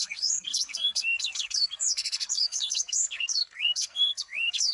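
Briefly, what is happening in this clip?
Small songbirds chirping.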